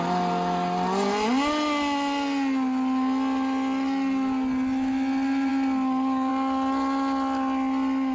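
Drag motorcycle doing a burnout, its engine held at a steady high rpm while the rear tire spins and smokes. The revs climb about one and a half seconds in and then hold level.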